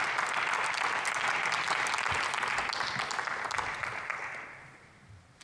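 Applause with individual claps, dying away about four to five seconds in.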